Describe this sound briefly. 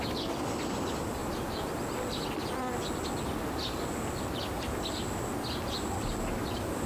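Insects buzzing with a high, thin whine that comes in short, closely repeated stretches, with scattered short chirps over it.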